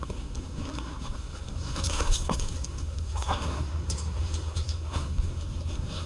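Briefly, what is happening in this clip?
Scattered clicks and knocks from a climber's carabiners and quickdraws jostling on the harness and hands and shoes meeting the rock.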